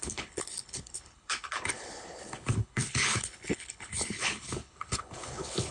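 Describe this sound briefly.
Hands handling a small plastic Miko Mini robot: scattered light clicks and knocks of the plastic shell and buttons, with some rustling.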